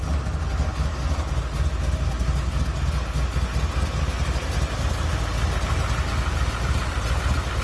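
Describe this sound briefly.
Carbureted Chevy 350 small-block V8 of a 1974 Corvette Stingray idling steadily.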